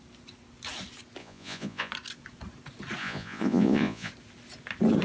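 Rustling and scraping of a seat cover's straps and fabric as they are pulled and fastened under a car seat, with two louder rustles, one around the middle and one near the end.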